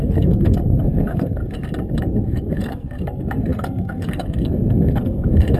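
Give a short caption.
Wind buffeting the microphone on a small open boat at sea, a rough, uneven rumble with water slapping against the hull.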